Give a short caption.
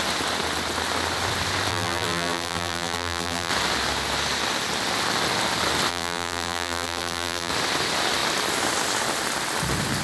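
Heavy rain pouring steadily onto the street, parked cars and flooded pavement, a dense, even hiss of rain without a break.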